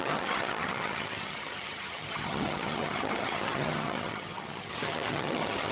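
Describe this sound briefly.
Small sea waves breaking and washing up a sandy beach.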